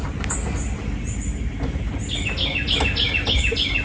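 A small bird chirping in the background: a run of repeated high notes, about four a second, through the second half, with fainter high chirps before it. A couple of faint clicks from the wiring work.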